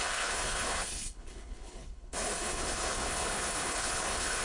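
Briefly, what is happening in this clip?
Gravity-feed airbrush spraying paint.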